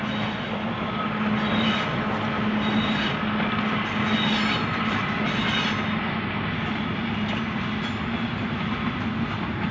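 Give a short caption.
Brill diesel-electric railmotors (DERMs) running along the line: a steady drone with a low hum.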